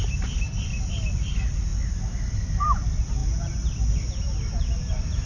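Open-air ambience: a steady high insect drone, scattered faint bird chirps and one short call about two and a half seconds in, over a constant low rumble.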